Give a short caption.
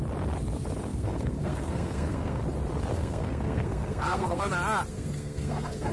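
An outrigger boat's motor running steadily under way, with wind buffeting the microphone and water rushing and splashing along the hull.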